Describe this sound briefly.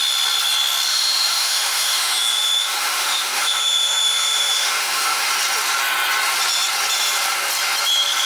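An 18-inch bandsaw running and ripping lengthwise through a thick wooden board, the blade cutting steadily all the way through, with a high whine that comes and goes over the cutting noise.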